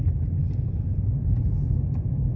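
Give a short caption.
Steady low rumble of a car driving, its engine and tyres heard from inside the cabin.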